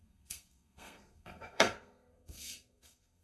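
A few small sharp clicks with light handling noise, the loudest about one and a half seconds in, as the leftover tag end of fishing line is snipped off at a finished snap-swivel knot.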